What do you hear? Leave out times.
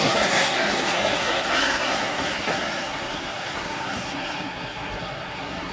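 A pair of Class 66 diesel-electric locomotives, their two-stroke EMD V12 engines running, pass close by with wheels clattering over rail joints.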